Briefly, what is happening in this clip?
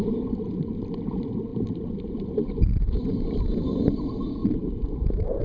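Muffled underwater rumble and gurgling of moving water, heard through a camera held underwater.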